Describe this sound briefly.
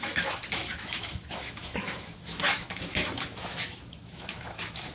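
A mini pig nosing and biting at a hanging cardboard-and-paper piñata stuffed with food: irregular rustling and crinkling of the paper and cardboard, with occasional sharp knocks as the piñata swings. The pig's grunts and snuffles come through between them.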